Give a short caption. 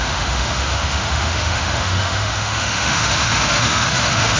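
Spring water bubbling up through a wet patch of lawn, faint scattered pops over a steady low hum.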